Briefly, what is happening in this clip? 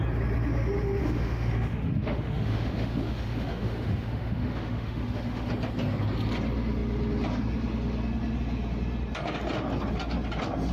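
Diesel engine of a Daewoo Solar 200W wheeled excavator running steadily under working load as it digs and swings soil.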